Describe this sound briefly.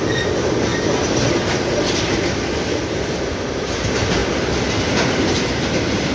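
A freight train hauled by an E483 electric locomotive passes close by, its tank and box wagons rolling past with a continuous rumble of wheels on the rails.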